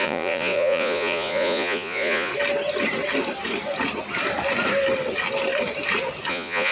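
Buffalo milk squirting from the teats into a metal bucket during hand milking, in quick uneven streams, with one louder squirt near the end.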